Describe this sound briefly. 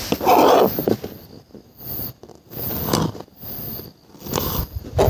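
Knife cutting capsicum (green bell pepper) into pieces: crisp, crunchy cuts at irregular intervals.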